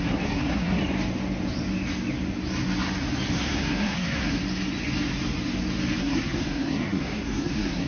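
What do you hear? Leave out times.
A steady low mechanical hum, like a motor or engine running.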